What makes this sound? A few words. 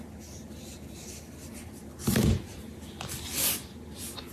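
cardboard box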